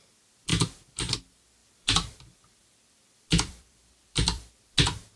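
Computer keyboard keys pressed one at a time: about six faint keystrokes with uneven pauses between them, a password being typed in slowly.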